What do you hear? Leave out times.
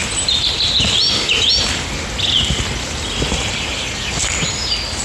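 Wild songbirds singing.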